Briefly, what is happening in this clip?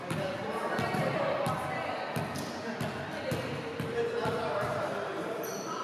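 Volleyballs being struck and bouncing on a wooden gym floor, irregular sharp thuds, over players' voices and calls echoing in a large gymnasium.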